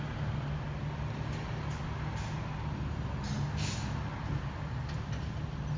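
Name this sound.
machine hum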